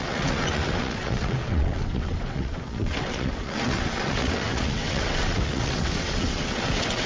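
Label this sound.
rain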